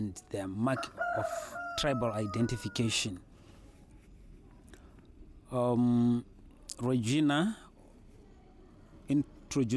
Mr Mwinde himself provides an English summary of the interview.
recordings from the radio project "Women documenting women stories" with Zubo Trust.
Zubo Trust is a women’s organization in Binga Zimbabwe bringing women together for self-empowerment.